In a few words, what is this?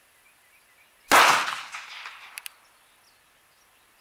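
pistol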